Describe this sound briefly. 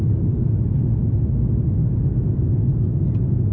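Airbus A330-300 cabin noise in flight: a steady, loud low rumble.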